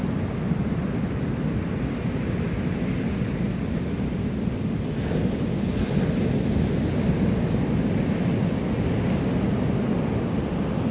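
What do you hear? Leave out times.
Steady wash of ocean surf breaking on the shore, with wind rumbling on the microphone.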